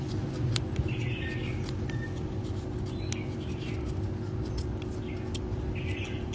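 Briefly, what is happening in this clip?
Small knife shaving a thin bamboo strip: a few short scraping strokes and light sharp ticks, over a steady low hum.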